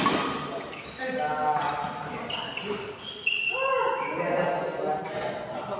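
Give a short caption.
A badminton doubles rally in a large echoing hall: sharp cracks of rackets striking the shuttlecock, a few louder smashes, with players' voices and shouts throughout.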